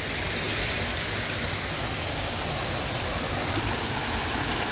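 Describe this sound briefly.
Mountain stream rushing over rocks and a small cascade.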